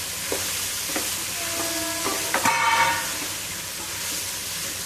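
Mixed vegetables and masala sizzling in an aluminium pot while a steel spoon stirs them, scraping against the pot's sides and bottom. There are a few separate scrapes and a louder ringing clatter of spoon on metal about halfway through.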